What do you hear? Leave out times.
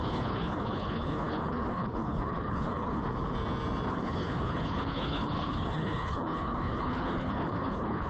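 Dirt bike engines running at highway speed, revving up in repeated rising glides as they accelerate and shift, over a steady rush of wind.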